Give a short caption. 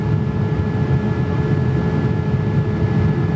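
Steady in-flight cabin noise of a Boeing 787-8 heard from a window seat over the wing: a low rumble of its Rolls-Royce Trent 1000 engines and the airflow, with a few faint steady hums above it.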